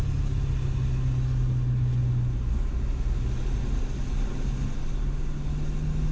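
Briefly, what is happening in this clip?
Inside the cabin, a C7 Corvette Grand Sport's 6.2-litre V8 pulls along a wet track.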